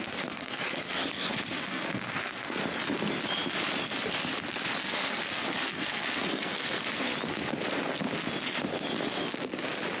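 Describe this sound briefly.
Massed fireworks and firecrackers going off all over a city, countless overlapping bangs, pops and crackles blending into one continuous din, with a few short high whistles among them.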